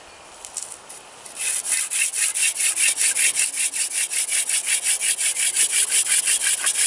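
Hand drill fire-making: a Jerusalem artichoke spindle spun back and forth between the palms, its tip grinding into a piece of chaga fungus. The rubbing starts about a second in and goes on as a fast, even rhythm of about five strokes a second.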